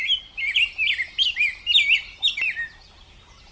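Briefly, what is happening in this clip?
Rose-breasted grosbeak singing.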